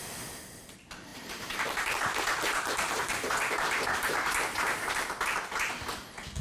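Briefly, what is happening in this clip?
Audience applauding.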